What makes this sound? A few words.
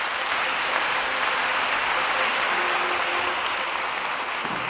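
applause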